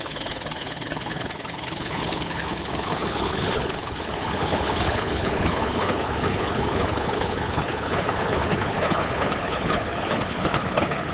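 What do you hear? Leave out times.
Two English Electric Class 20 diesel locomotives pulling away under power, their engines running loud with a high whistle from the turbochargers rising slowly in pitch as they accelerate.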